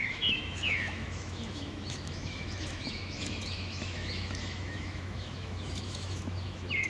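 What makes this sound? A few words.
bird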